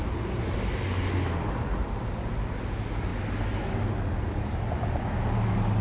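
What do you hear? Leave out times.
A car driving on a town street, heard from the car: a steady low engine hum under continuous tyre and road noise.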